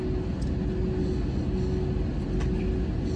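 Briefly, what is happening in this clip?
Steady cabin noise of a jet airliner taxiing: a low engine rumble with a constant whine running through it.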